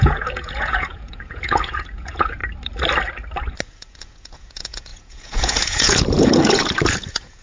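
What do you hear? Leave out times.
Seawater sloshing, splashing and gurgling around a waterproof action camera as it dips under the surface and comes back out, in several loud rushes with quieter stretches between.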